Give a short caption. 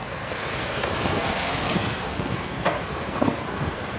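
Wind buffeting the microphone over water washing and lapping.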